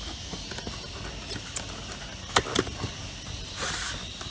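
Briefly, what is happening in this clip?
Cardboard display box being assembled by hand, its sides folded and tabs pushed into slots: irregular sharp taps and clicks of card, with a few short scraping, rustling passes of card against card.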